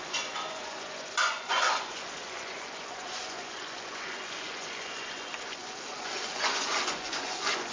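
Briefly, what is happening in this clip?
Chicken pieces sizzling in masala in an aluminium pot.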